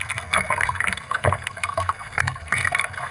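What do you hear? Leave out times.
Water splashing and gurgling continuously against a camera held at the waterline while paddling, a close, crackling wash with no steady tone.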